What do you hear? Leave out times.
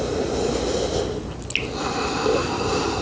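A person taking a slow, audible breath in child's pose, a soft steady hiss of air.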